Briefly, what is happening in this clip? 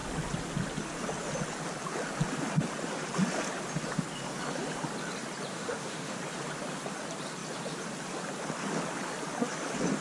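Shallow creek water running steadily over a sandy riffle.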